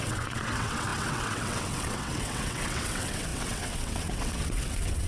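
Pile of brush and scrap burning in open flame, a steady crackling hiss with a few sharper pops near the end.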